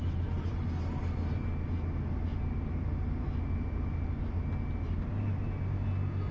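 John Deere 7250R tractor's six-cylinder diesel engine droning steadily, heard inside the cab while driving on the road, with a faint steady whine above it. The engine note steps up slightly about five seconds in.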